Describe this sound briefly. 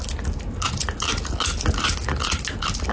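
Italian greyhound gnawing a deer antler: irregular crunches and clicks of teeth grinding and scraping on the hard antler.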